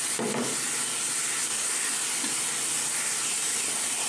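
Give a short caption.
Raw ground beef sizzling steadily as it browns in oil in a frying pan.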